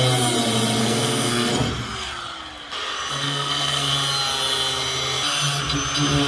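Corded angle grinder with a thin cutoff disc cutting through the steel pedal linkage of an old truck cab: a steady motor whine with the hiss of the disc biting metal. Around one and a half seconds in it eases off and winds down, then a second later it comes back hard and keeps cutting.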